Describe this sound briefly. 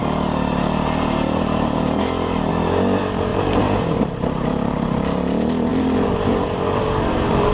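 Dirt bike engine running under way on a trail, its revs rising and falling with the throttle.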